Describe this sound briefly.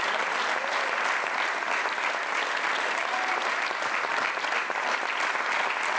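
Large theatre audience applauding, a dense clapping kept up steadily without let-up, with a few voices calling out over it.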